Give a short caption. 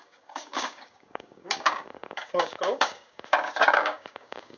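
A screwdriver prying the plastic top cover off a Philips HD92xx airfryer: a run of short, sharp plastic clicks and scrapes as the cover's clips come loose.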